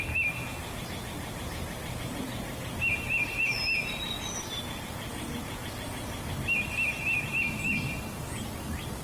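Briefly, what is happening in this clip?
Birds calling over a low steady rumble.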